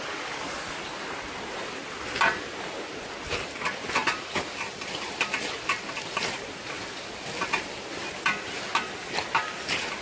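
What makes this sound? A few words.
footsteps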